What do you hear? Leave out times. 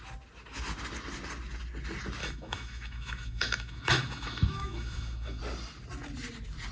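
Opinel No. 8 mushroom knife and its leather sheath being handled: the folded wooden-handled knife is pushed into the sheath and the sheath turned over, with leather rubbing and scattered sharp clicks, three of them louder.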